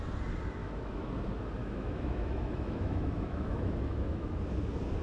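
Zamperla Disk'o Coaster ride platform running on its track: a steady low rumble of the ride's wheels and drive.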